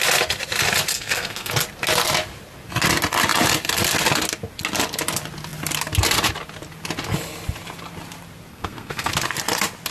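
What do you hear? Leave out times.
Clear plastic shrink-wrap being peeled and torn off a sealed Blu-ray mediabook by gloved hands.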